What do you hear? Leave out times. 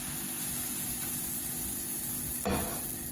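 Thin crêpe batter sizzling in a hot nonstick frying pan, a steady faint hiss.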